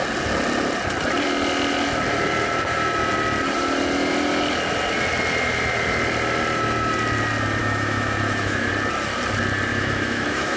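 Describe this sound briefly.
A vehicle drives steadily along a gravel road, heard from inside: engine running, tyre and road noise, and a whine that rises and falls a little with speed.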